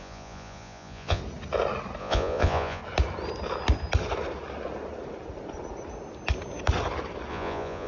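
Shotgun shots from the guns on a driven shoot: eight sharp bangs over about six seconds, several fired in quick pairs, as from double-barrelled guns.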